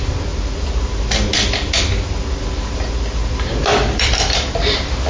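Metal clicks and clinks of a short-track speed skate blade being set and clamped in a sharpening jig: a few light clicks, then a louder knock about four seconds in followed by several quick clicks.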